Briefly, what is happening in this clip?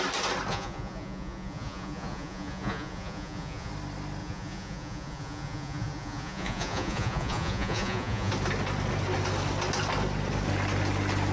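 Engine of heavy site machinery running steadily.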